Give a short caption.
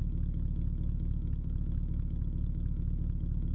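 1917 Hudson Super-Six's six-cylinder engine idling steadily, heard close up at the tailpipe as an even exhaust note.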